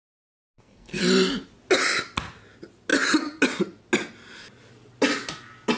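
A young man coughing in a string of harsh coughs, some in quick pairs, after about a second of silence.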